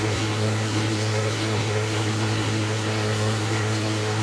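Steady room tone: a low, unchanging machine hum with an even hiss over it.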